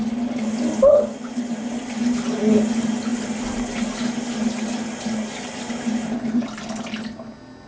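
Bathroom sink tap running water into the basin, with a steady low hum under the flow, turned off near the end. A sharp knock about half a second in.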